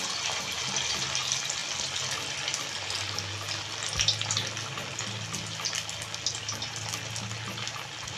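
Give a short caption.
Poha-and-potato fingers deep-frying in medium-hot oil in a kadai: a steady sizzle thick with fine crackling and popping as the fingers go in and bubble.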